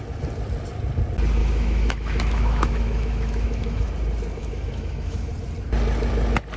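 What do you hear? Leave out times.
Car tyre rolling over plastic bottles filled with water beads, crushing them: crackling and sharp cracks of the plastic giving way, with the beads popping and squelching, over a low tyre rumble. The crunching comes in several separate bursts.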